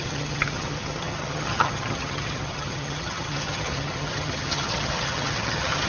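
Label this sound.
truck engine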